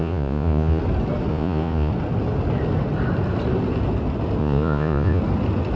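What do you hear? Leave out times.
Busy city-street ambience: a steady wash of urban noise with passers-by talking.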